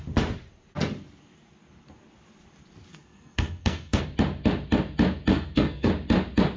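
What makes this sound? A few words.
hammer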